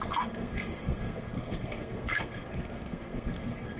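Wet squelching of plastic-gloved hands pulling fat off a raw chicken, with two short louder squelches, about a third of a second and two seconds in, and faint drips of water into a basin.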